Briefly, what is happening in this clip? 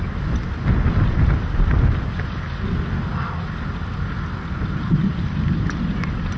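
Wind buffeting the camera microphone in open country under a thunderstorm.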